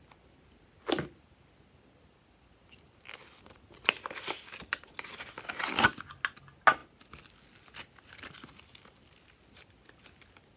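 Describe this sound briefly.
Thick slime being squeezed out of a plastic container and stretched by hand, making sticky crackling and tearing sounds.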